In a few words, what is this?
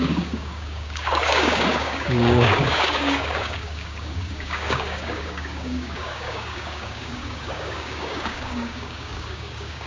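swimming splashing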